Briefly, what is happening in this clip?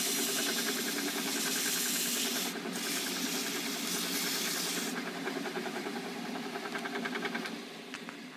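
Shop Fox M1018 metal lathe running, its motor and gearing giving a steady hum of several tones.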